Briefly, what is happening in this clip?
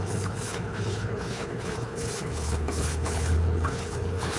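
Paper towel, dampened with Windex, rubbing and wiping across the face of a Volvo semi-truck instrument cluster: a continuous scratchy rubbing with quick back-and-forth strokes.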